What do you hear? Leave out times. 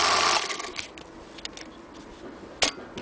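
Singer Featherweight 221 electric sewing machine running in three short bursts as it stitches fabric, each run a steady mechanical whir, with clicks and knocks from handling the fabric and machine in between.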